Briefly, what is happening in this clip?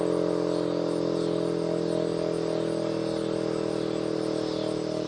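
Federal Signal Model 5A fire siren winding down after being switched off, its stacked tones slowly falling in pitch and fading.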